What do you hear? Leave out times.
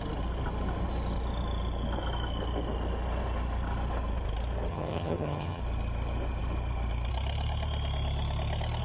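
Toyota Land Cruiser J40's 3.0 turbo-diesel engine running as the truck drives, with its revs rising and falling.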